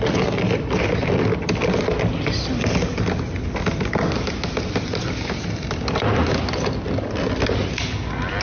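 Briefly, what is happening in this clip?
Scattered clicks and knocks of a blade and hands working on a plastic panel.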